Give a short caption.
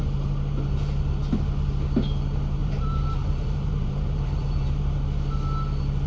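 Dennis Enviro500 MMC double-decker bus running steadily, heard from on board: an even engine hum with no revving.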